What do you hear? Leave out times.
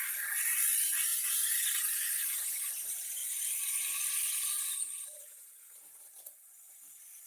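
Espresso machine steam wand frothing milk in a stainless steel jug. A few sputters come first.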